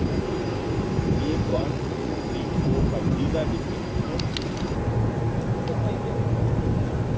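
Indistinct voices of people talking outdoors over a steady low rumble, with a couple of sharp clicks about four and a half seconds in.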